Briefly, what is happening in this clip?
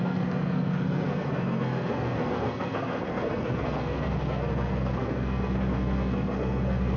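KiHa 120 diesel railcar running along the line, heard from the driver's cab: a steady diesel engine drone under the running noise of the wheels on the rails.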